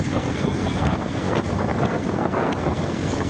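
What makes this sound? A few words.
train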